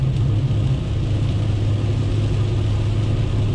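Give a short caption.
Inside the cabin of a 1997 Chevrolet Corsa Wind cruising on a highway in heavy rain: the engine holds a steady low drone under an even hiss of rain and wet tyres.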